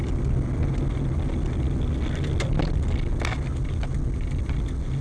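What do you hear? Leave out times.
Steady low rumble of a car on the move, mostly road and engine noise, with a few faint clicks.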